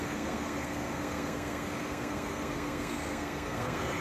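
Running machinery with a steady mechanical hum and a single held tone that cuts off near the end.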